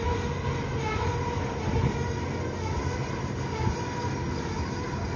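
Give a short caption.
Double-stack container train of well cars rolling past: a steady rumble of wheels on rail, with a held wheel squeal running under it.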